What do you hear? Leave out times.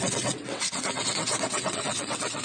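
A hacksaw blade mounted in a scrap-wood holder rasping back and forth through rigid foam insulation board in quick repeated strokes.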